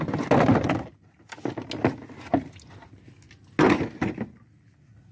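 Wooden knocks and scrapes as a plastic bucket of fish is handled and set down on a wooden boat's deck: a loud clatter at the start, a few sharp knocks, and another hard knock near the end.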